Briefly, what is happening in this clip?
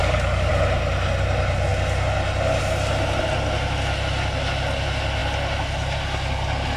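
A steady, distant engine drone with a low hum under it.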